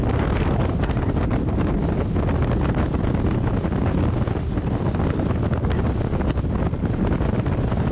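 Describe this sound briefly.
Steady wind rush buffeting the microphone of a camera mounted on the outside of a moving car, mixed with the car's road and tyre noise.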